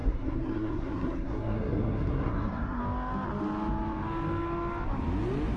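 Audi R8's V10 engine revving hard under acceleration, its pitch climbing and dropping back twice as it shifts up through the gears.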